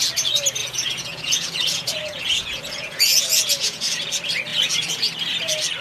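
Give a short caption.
A crowded room of caged pet birds chirping all at once: lovebirds, budgerigars, cockatiels and zebra finches, a dense, unbroken chatter of high tweets with a few sharper calls standing out. A lower call with a rising and falling pitch repeats underneath, over a low steady hum.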